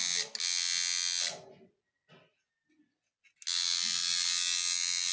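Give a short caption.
Homemade pencil-box security alarm buzzing harshly in several loud bursts.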